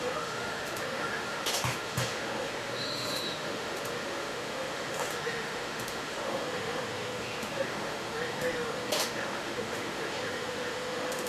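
Computer mouse clicks: two sharp clicks close together about one and a half seconds in and one more later, over a steady low hum with a faint held tone.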